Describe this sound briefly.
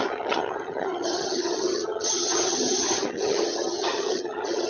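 Hissing spray of pressurised air or fluid in short bursts.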